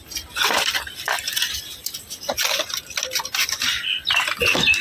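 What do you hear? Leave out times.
Dry sticks and split firewood being laid and stacked by hand: irregular clacks, knocks and scrapes of wood on wood, with brief dry crackles.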